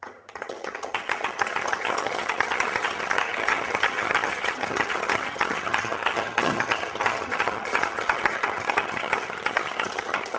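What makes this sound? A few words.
audience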